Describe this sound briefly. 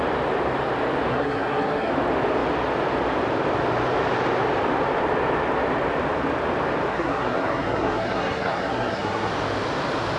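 A train running past on the electrified main line.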